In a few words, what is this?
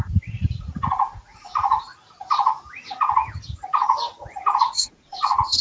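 bird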